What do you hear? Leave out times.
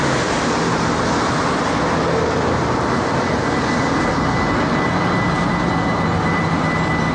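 Road traffic passing the level crossing, a steady rush of car tyres and engines.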